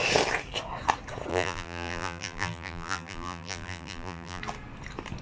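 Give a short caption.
A person biting into a large round frozen fruit and chewing it crunchily, with many small crackles between bites.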